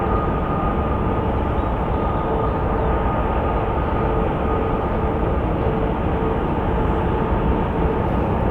Pesch, Erkelenz, Garzweiler II - sounds from the pit
Garzweiler II, lignite mining, drones from within the pit, recorded at the western boundary (as of april 2012, things change quickly here)
(tech: SD702, Audio Technica BP4025)
Erkelenz, Germany, 3 April, 16:05